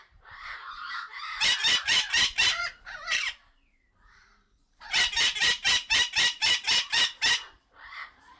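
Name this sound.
parrot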